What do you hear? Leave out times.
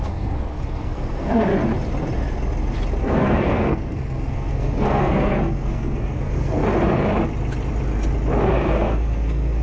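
MAN 4x4 truck's diesel engine running steadily while driving.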